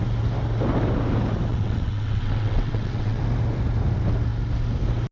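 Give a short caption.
Royal Enfield Interceptor 650's parallel-twin engine running steadily, a low drone under a rushing wind and road noise.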